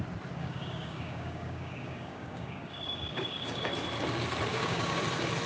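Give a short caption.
Industrial sewing machine running in spurts.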